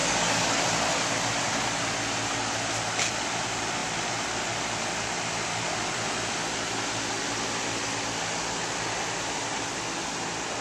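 American Standard 5-ton rooftop package heat pump running in heating mode: its condenser fan, spinning at about 1,000 RPM, blows air with a steady rushing noise over a low steady hum. It grows slightly fainter toward the end.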